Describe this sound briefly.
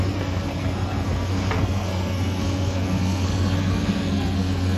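Liebherr PR 746 crawler dozer's diesel engine running steadily as the dozer pushes earth with its blade, a constant low drone.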